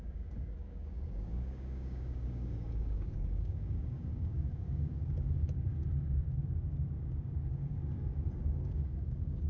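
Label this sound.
car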